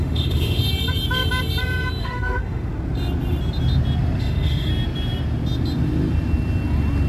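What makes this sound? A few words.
motorcycle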